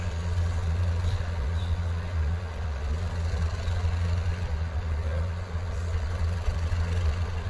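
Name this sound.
diesel locomotive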